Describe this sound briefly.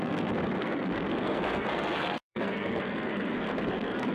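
Strong gale buffeting the microphone.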